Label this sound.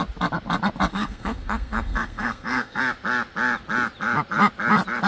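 duck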